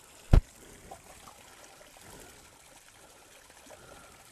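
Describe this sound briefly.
Water running steadily from a roadside spout, a continuous trickle and splash.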